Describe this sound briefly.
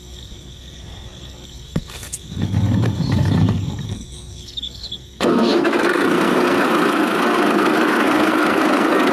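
A motor running with a steady mechanical noise.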